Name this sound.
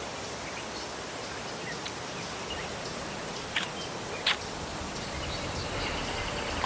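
outdoor ambience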